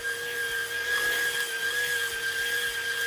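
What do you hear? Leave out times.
RC car's electric motor and drivetrain whining at a steady high pitch under full throttle while its tyres spin in a burnout on asphalt.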